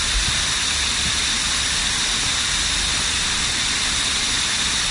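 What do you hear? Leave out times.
Small waterfall splashing down a rock face: a steady, even hiss of falling water.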